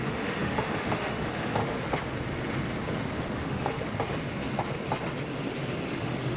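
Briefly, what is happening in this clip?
A long rake of bogie oil tank wagons rolling steadily past. The wheels clatter over the track with a continuous rumble and many short clicks.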